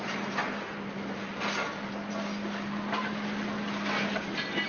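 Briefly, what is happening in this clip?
Heavy machinery running with a steady hum, with irregular bangs and cracks of wood and scrap being knocked about in a salvage yard.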